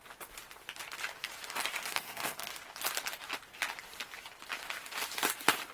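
Foil and plastic sheet face-mask sachets crinkling and rustling in irregular crisp crackles as a hand shuffles through the pile.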